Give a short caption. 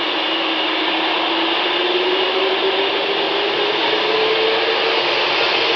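Boeing 747-400's four jet engines running at high thrust on the runway.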